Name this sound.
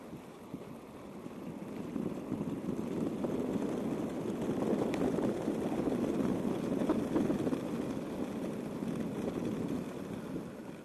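bicycle tyres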